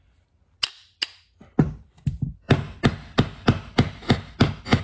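Brass hammer tapping a mower deck spindle pulley to drive it down onto the keyed shaft. A few scattered taps come first, then a steady run of about three taps a second.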